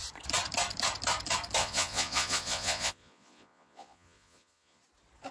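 Finger-pump spray bottle pumped rapidly, a quick string of short hissing sprays of cleaner onto car paint, stopping about three seconds in.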